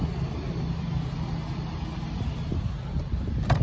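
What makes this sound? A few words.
car door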